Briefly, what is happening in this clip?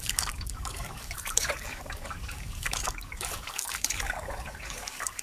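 Water splashing and trickling around a small pack canoe moving along a river, with a steady low wind rumble on the microphone.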